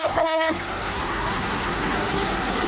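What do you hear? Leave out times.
Tractor engines running steadily as tractors drive past in a parade.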